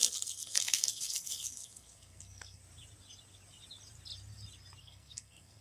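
A plastic bag crinkling as ground toasted rice is shaken out of it into a steel bowl, fading out after about two seconds. Then only faint outdoor background with a few small high chirps.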